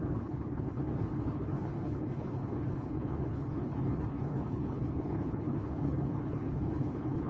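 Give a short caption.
Steady cabin drone of a Boeing 757-300's jet engines and the airflow, heard from a seat beside the wing in flight, with an even low hum running under the rush of air.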